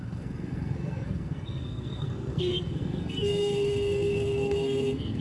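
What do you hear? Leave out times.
Busy street traffic heard from a moving two-wheeler: a steady low engine and road rumble.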